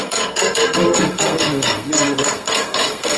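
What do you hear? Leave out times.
Iron noria (chain-and-bucket well pump) being turned by hand with its lever arm.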